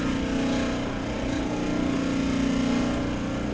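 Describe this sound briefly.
A motor running with a steady low hum, swelling slightly now and then.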